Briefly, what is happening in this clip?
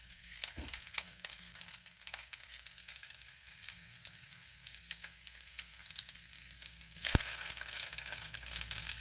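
A few clicks and knocks of kitchenware.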